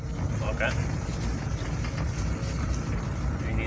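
Steady low rumble of a car's engine and tyres heard from inside the cabin while driving, with brief voices.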